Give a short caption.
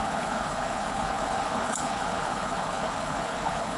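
Small scissors snipping through spun deer hair as a fly's body is trimmed square.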